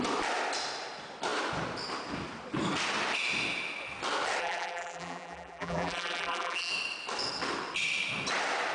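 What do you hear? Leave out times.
Squash rally.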